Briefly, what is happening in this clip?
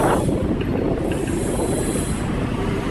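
Steady city traffic noise: a continuous low rumble with hiss, swelling and easing slightly.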